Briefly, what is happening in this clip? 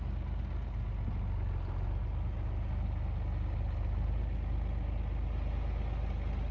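John Deere 4620 tractor's six-cylinder turbocharged diesel running through its upright exhaust stack, pulling under load as the tractor drives off and puffing smoke.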